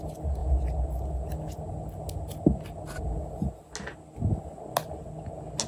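Soft squishing of glitter slime being stretched and handled, then a few small sharp clicks and taps as little plastic bottles are picked up and handled.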